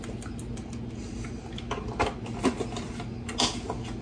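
A few light knocks and clicks of kitchen handling at the stove as the emptied broth carton is set down, the loudest about three and a half seconds in, over a faint steady hum.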